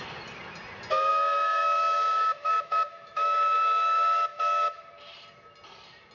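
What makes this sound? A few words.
steam whistle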